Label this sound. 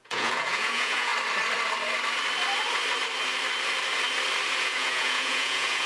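blender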